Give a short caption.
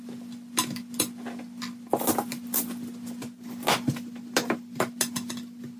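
Kitchen knife cutting corn on the cob on a plastic cutting board: a series of sharp knocks.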